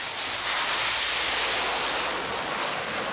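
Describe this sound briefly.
F/A-18 Super Hornet jet engines on an aircraft carrier's flight deck: a deep jet rumble with a high whine that glides down, in several clips joined by abrupt cuts.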